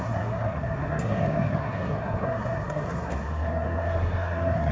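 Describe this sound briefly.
Steady low hum of an idling engine running throughout.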